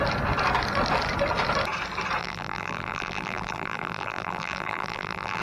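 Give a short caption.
Field cultivator shanks dragging through soil and cornstalk trash, heard close up from the implement: a continuous dense crunching, crackling rattle of dirt and stalks against the steel frame and springs.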